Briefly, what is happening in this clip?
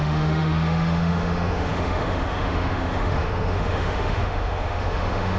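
Triumph Street Triple R's three-cylinder engine running under way on a motorcycle ride.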